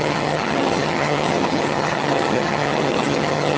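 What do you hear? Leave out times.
Long electric-hauled freight container train passing at speed, wheels rumbling and clattering steadily over the rail joints.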